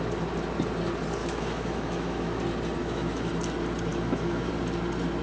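Steady low machine hum in the room, with a few faint clicks and rustles from a tape measure and fabric being handled.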